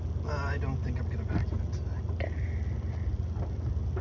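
Steady low rumble of a vehicle heard from inside its cabin, with a faint murmured voice about half a second in and a brief faint high tone a little past halfway.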